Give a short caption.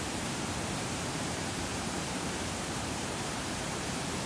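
Water pouring over a river weir and rushing through rocky rapids below it: a steady, loud rush of falling water.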